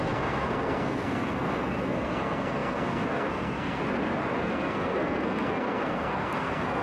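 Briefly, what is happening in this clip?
Jet airliner engines running loud as planes take off and fly overhead, the sound jumping abruptly several times as the clips change.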